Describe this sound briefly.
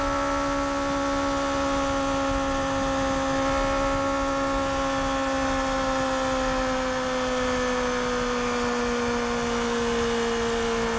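Yamaha FZR250R's 250 cc inline-four engine running at high revs under way, with wind rush over the rider's seat.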